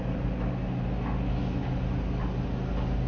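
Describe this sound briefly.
Steady low hum and rumble inside a cable car gondola cabin as it rides along its cable.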